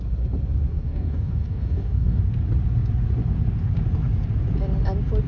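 Steady low rumble of a car's engine and road noise heard from inside the moving car's cabin.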